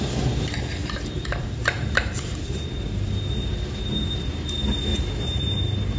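Steady low rumble of background noise, with a few light clicks of a spoon and chopsticks against a china plate about two seconds in.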